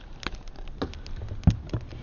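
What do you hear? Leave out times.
Hand mixing and kneading flour and water into dough inside a metal mess tin.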